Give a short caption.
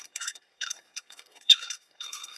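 Irregular scraping, rustling and clicking as 3D printer parts are handled and moved about on a table.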